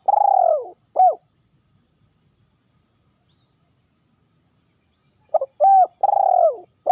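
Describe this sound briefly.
Spotted dove (tekukur) cooing its sibero call in repeated short phrases of two or three notes, several times over.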